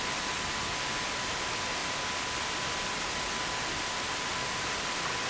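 Steady static-like hiss with a thin, steady high-pitched tone running under it.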